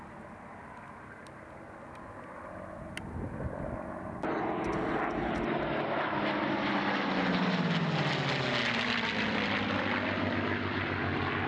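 Two P-51D Mustangs' Packard Merlin V-12 piston engines flying by. A fainter engine drone becomes suddenly much louder about four and a half seconds in, and the engine note drops in pitch as the pair pass, then carries on steadily.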